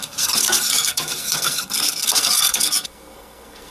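Wire whisk beating a thin cream sauce in a stainless steel saucepan, with quick metal clinks and scraping against the pan that stop about three seconds in.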